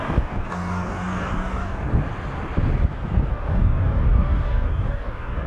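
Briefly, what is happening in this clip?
Wind buffeting an outdoor camcorder microphone.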